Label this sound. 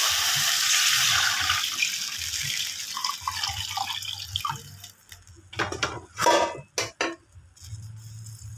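frying food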